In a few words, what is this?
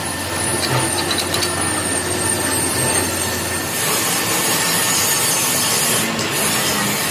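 metal tools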